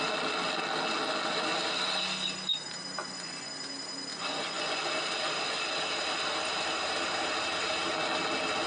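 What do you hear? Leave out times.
Metal lathe running, turning a miniature engine crankshaft between centres: a steady whine of the motor and gearing with the tool cutting.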